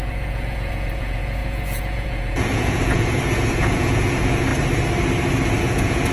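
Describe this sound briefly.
Farm tractor engine running steadily, heard from inside the cab as a low drone while it pulls a grain cart beside a combine.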